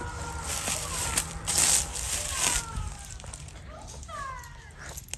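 Repeated short, falling whining calls, each sliding down in pitch, with a louder rustling crunch of dry leaves about one and a half to two and a half seconds in.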